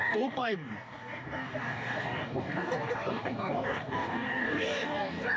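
Several gamefowl roosters crowing, their calls overlapping one after another at different pitches, with some clucking.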